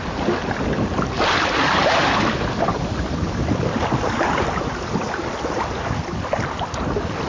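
Wind rushing over the microphone and the wash of waves on the open sea around a small sailboat, with a stronger gust about one and a half seconds in.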